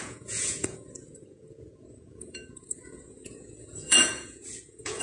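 Metal tongs and a ladle clinking and scraping against a ceramic bowl of saucy chicken feet adobo. A few light clinks come near the start, and one sharp, ringing clink about four seconds in is the loudest.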